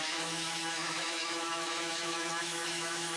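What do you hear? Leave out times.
Electric random orbital sander running on a wooden board.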